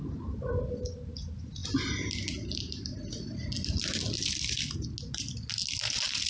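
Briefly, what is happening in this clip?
Kitten crunching and chewing food.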